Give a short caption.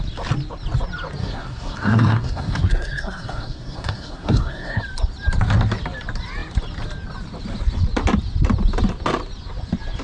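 Farmyard fowl clucking, among scattered knocks and thumps.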